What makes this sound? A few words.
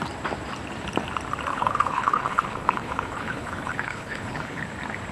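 pouring liquid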